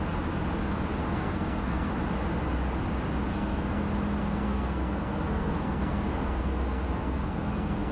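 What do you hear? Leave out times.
Motorcycle engine running steadily at cruising speed, under heavy, even wind and road noise, inside a long road tunnel.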